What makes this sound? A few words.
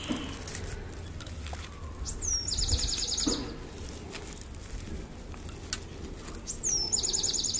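bird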